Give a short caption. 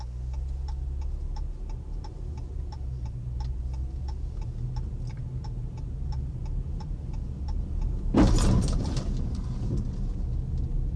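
Car's turn-signal indicator ticking steadily over the low rumble of the engine and tyres heard inside the cabin as the car pulls away.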